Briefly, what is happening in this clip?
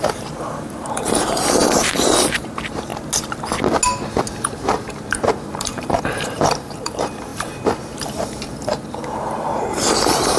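Close-miked eating: a person chewing spoonfuls of food, with scattered small sharp clicks of a metal spoon against a ceramic bowl.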